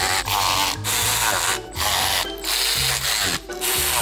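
Cordless power tool running bolts down in a series of short runs, each under about a second, with brief stops between: the bolts being tightened one after another in sequence.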